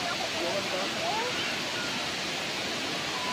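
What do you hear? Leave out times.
Steady rush of a wide curtain waterfall pouring down a cliff face into a rocky river, an even, unbroken roar of water. Faint voices come through it now and then.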